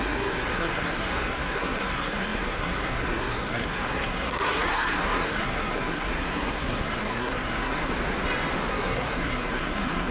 Menashe Ben Israel St, Jerusalem, Israel - Old Graveyard in Jerusalem
Old Graveyard in Jerusalem, Evening time